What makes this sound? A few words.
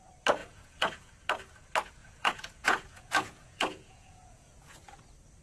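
bamboo chopping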